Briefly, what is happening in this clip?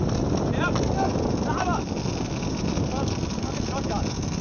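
A boat's outboard motor running under way, with the rush of its wake and wind, and people giving short shouted calls several times over it.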